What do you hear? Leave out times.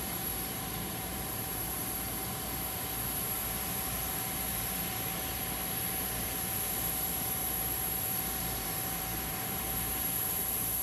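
Parked Gulfstream business jet's turbine running steadily at idle: a constant high-pitched whine over a low rumble.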